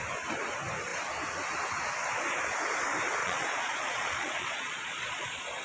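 Steady rushing of flowing water, like a river running below, swelling slightly midway, with a few soft low thumps near the start.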